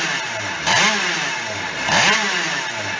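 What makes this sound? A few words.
motorcycle engine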